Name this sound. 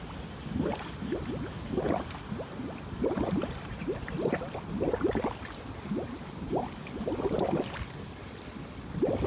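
frog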